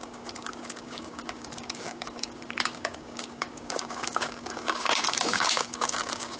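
A small cardboard servo box and its plastic packaging being opened by hand: scattered clicks and crinkling that grow busier and louder in the second half, with one sharp crackle near the end.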